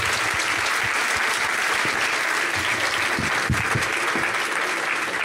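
Audience applauding: dense, steady hand-clapping, with a single loud thump about three seconds in.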